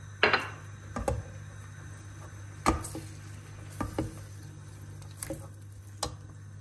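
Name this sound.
spatula and pot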